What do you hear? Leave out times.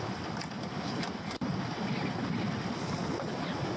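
Wind buffeting the microphone and waves slapping and splashing against the hull of a small open boat on a choppy sea.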